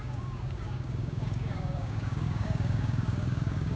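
A motor vehicle's engine running steadily close by, a low pulsing rumble that swells a little about a second in, with faint distant voices chattering over it.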